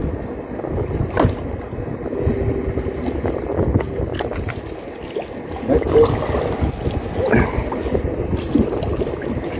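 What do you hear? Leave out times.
Wind on the microphone and water lapping around a small fishing boat.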